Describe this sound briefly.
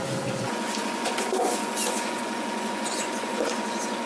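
Dry-erase markers being handled at a whiteboard: a few short squeaks and clicks of marker and cap.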